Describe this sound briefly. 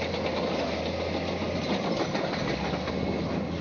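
Crawler bulldozer's diesel engine running steadily under load.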